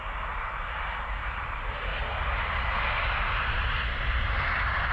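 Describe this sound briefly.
Twin-engine Embraer E-Jet airliner rolling out on the runway after landing, its jet engines giving a steady rushing roar that grows louder as it draws nearer.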